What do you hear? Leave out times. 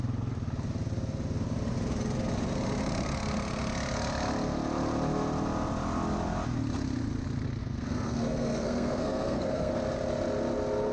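ATV engine running while the quad is ridden along a trail, its pitch rising and falling with the throttle and easing off briefly a few times.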